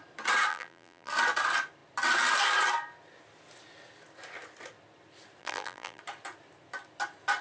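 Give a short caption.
A hand trowel scraping and clinking against wet mortar and concrete as mortar is spread and packed around a drain hole in a concrete floor: a run of short irregular scrapes.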